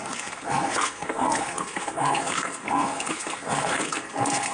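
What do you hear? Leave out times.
Electrolux Ecologic 12 kg (LEC12) top-load washing machine agitating a full load of bedding and towels.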